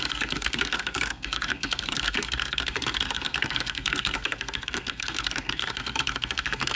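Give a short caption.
Continuous touch typing on a Ducky Zero DK2108 mechanical keyboard with Cherry MX Red linear switches: a dense, unbroken stream of keystrokes.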